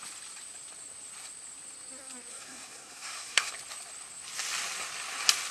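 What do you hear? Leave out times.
Steady high-pitched insect drone.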